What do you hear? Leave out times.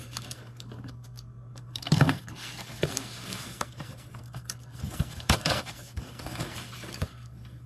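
Utility knife slitting the packing tape on a cardboard box, with scraping, tearing and crinkling of the tape and cardboard, and several sharp knocks as the box is handled and its flap pulled open.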